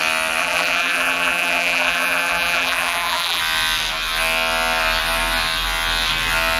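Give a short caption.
Electric hair clippers buzzing steadily while cutting short hair.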